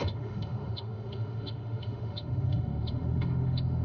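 Car engine running as the car pulls away, a steady low hum that grows louder about two seconds in. A sharp click comes just after the start, and faint high ticks repeat about three times a second.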